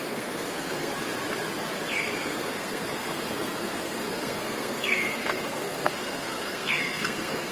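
Outdoor ambience with a steady hiss, over which a bird repeats a short, sharply falling call four times, a couple of seconds apart.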